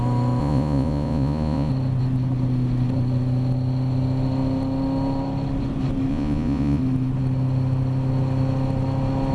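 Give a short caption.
Ginetta G40 race car's four-cylinder engine heard from the cockpit at racing speed.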